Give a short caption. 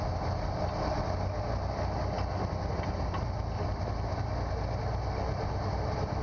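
Off-road rock crawler's engine running steadily under load as it climbs a steep rock ledge: a continuous low rumble.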